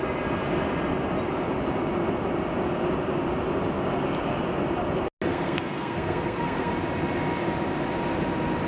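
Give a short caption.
Accut VTL-10000CNC double-column vertical lathe heavy-cutting a large steel workpiece: a loud, steady machine noise of the rotating table and the tool in the cut.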